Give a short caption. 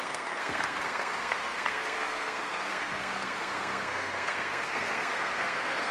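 Concert-hall audience applauding steadily at the close of a live performance of a work for tenor and string orchestra.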